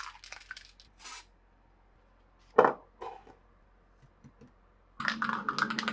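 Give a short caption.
Spray painting.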